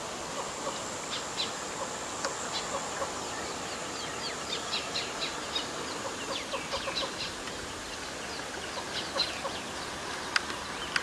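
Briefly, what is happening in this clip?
Outdoor bush ambience of birds calling in a high-pitched chorus.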